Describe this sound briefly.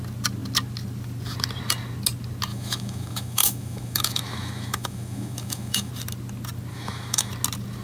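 Scattered small clicks and taps of a GoPro Hero 7 Black's plastic and metal frame parts being handled and worked by fingers.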